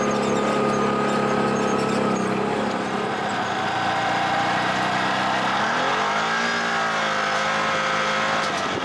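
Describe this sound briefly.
Off-road vehicle engine running as it drives along a dirt trail.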